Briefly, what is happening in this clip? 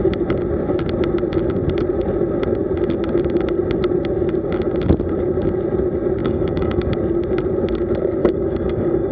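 Steady road noise from a bicycle riding along at an even pace: a constant hum with frequent small irregular clicks and rattles.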